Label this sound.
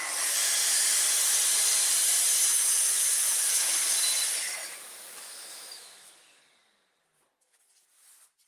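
circular saw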